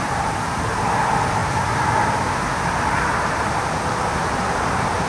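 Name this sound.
traffic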